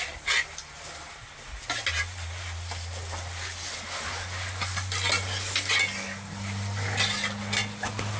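Dishes and metal utensils clinking and scraping in scattered knocks, over a steady low hum.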